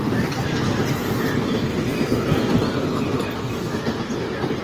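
A train passing close by, its wheels rumbling and clicking steadily over the rails, easing off a little near the end.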